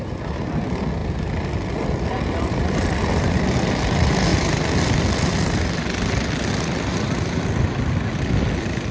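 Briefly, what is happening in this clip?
A pack of racing go-kart engines running at speed on a dirt oval.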